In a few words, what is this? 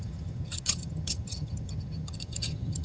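trading cards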